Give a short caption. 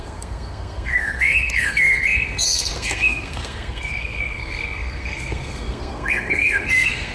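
A songbird singing in spring woodland.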